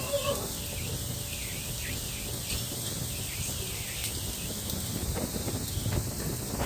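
Monsoon rain falling, a steady hiss with a low rumble underneath.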